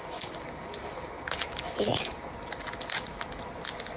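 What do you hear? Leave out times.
Fingers picking and pressing at a tightly sealed, plastic-wrapped trading card pack without getting it open: faint scattered crinkles and clicks.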